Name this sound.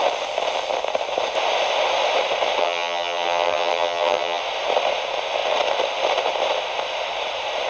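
static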